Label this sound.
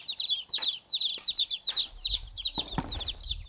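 chick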